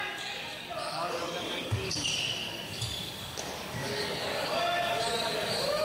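A basketball bouncing on a hardwood gym floor, one clear thump about one and a half seconds in, under faint background voices echoing in a large hall.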